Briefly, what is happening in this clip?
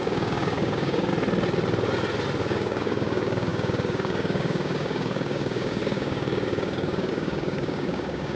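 Helicopter hovering on a long lifting line, its rotor and engine running steadily.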